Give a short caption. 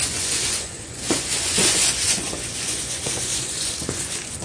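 Rain pattering on leaves, an even hiss.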